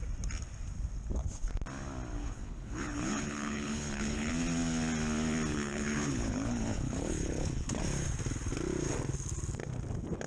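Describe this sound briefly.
Enduro motorcycle engine working hard up a steep dirt climb.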